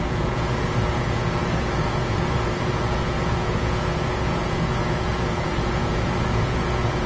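Steady machine hum with hiss and a faint constant tone, even throughout, with no rhythm or sudden sounds.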